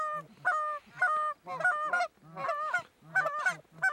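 Canada goose honks and clucks called rapidly over and over, about two a second, each one breaking from a low note up to a high one.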